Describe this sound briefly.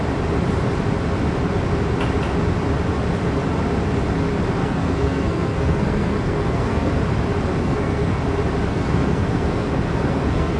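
Steady ventilation noise: an even rush with a faint low hum, broken only by a few faint ticks.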